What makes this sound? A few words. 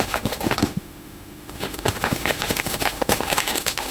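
paper wrapper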